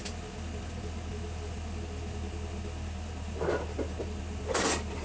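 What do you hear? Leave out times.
A 2003 Chevy 2500HD pickup's 6.0-litre V8 idling steadily.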